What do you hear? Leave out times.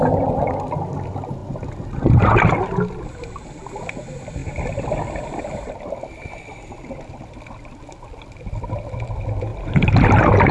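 Underwater ambience recorded through a dive camera.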